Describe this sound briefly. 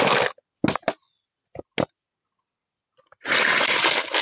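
Plastic soda bottles being handled, crackling in several bursts.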